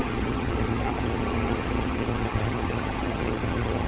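Interior running noise of a Seibu 2000 series electric train, recorded above the car's line breaker: a steady rumble of wheels on rail with a constant low hum.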